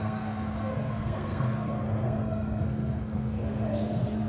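Basketball game play in a gym: a ball bouncing now and then over a murmur of crowd voices, with a steady low hum underneath.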